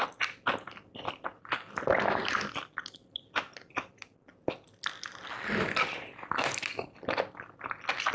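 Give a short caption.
Close-miked chewing of tahu gimbal: fried tofu and bean sprouts with crisp crackers, giving many short sharp crunches.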